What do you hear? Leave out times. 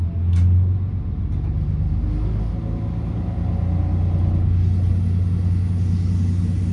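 Diesel railcar engine running under power, heard from the driver's cab as the train works up the switchback grade.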